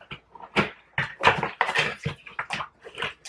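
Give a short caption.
Box and packaging being opened by hand: an irregular run of crinkling, rustling and tearing strokes.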